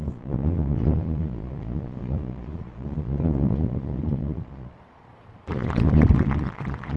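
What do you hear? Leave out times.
Outdoor football match sound with wind buffeting the microphone and players' shouting voices.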